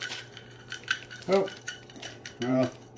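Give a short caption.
Slivered almonds rattling in a measuring cup as they are shaken out across a pan, an uneven run of light clicks and taps.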